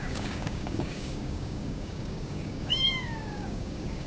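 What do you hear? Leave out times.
Tiny kitten mewing.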